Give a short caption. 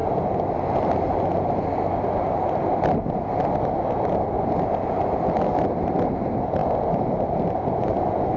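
Steady, dull rush of wind and road noise on a vehicle-mounted camera's microphone while riding at road speed, with a low engine hum underneath.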